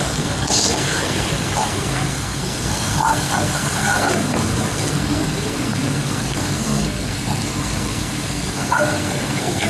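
Sweet mathri dough frying in hot refined oil in a steel kadhai on a low flame: a steady sizzle of bubbling oil, with a sharp click about half a second in and a few lighter clinks of a slotted steel spoon later on.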